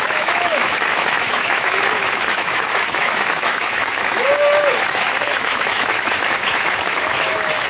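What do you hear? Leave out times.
Audience applauding, steady dense clapping throughout, with a few voices calling out among it.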